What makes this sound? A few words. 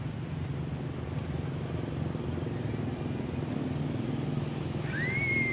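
monkey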